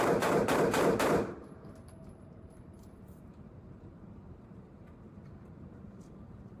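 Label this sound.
rifle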